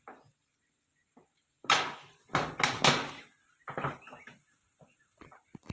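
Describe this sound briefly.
Corrugated zinc roofing sheets banging and clattering as they are shifted and knelt on.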